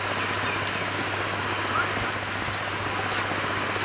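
Shallow river running over rocks: a steady rushing of water.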